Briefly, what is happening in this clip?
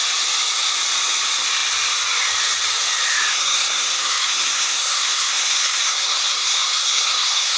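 Large vertical band saw running and cutting through a squared timber: a steady, high hiss of the blade in the wood. A few sharp knocks stand out.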